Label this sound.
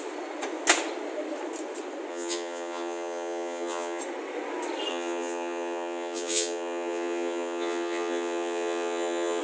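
bike rack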